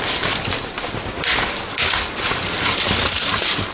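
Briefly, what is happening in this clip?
Buck 119 fixed-blade knife chopping branches off a dead fallen tree: irregular sharp chops, with stretches of rustling branches between them.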